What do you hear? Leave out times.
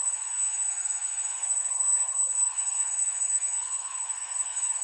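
Hydraulic pump and electric motors of a radio-controlled skid-steer loader model whining steadily, the pitch wavering and dipping at several points as the forks lift a crate and the machine drives.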